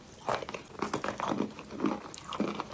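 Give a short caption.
Chalk filled with yellow paste being bitten and chewed.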